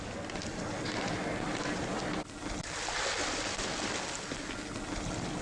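Film soundtrack ambience from a 1970s 35mm print: a steady noisy hiss with a faint low hum and scattered irregular clicks and knocks, dropping briefly about two and a half seconds in.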